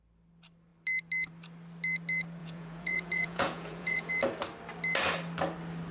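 Quartz alarm clock beeping in quick pairs about once a second, with a few knocks as a hand grabs and handles it. The beeping stops about four and a half seconds in.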